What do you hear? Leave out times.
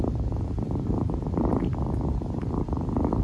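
Three-month-old orange tabby kitten purring steadily, close up.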